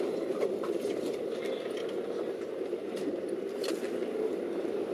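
Steady engine and tyre noise from inside a car crawling over a rough, overgrown dirt track, with a few light clicks and scrapes against the body.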